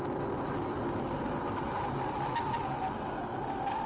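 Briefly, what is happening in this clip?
A car driving: steady engine and tyre noise, with a few faint clicks.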